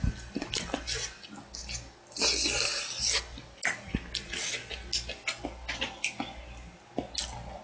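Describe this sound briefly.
A person eating close to the microphone.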